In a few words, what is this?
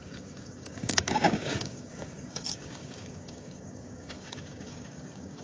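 cardboard box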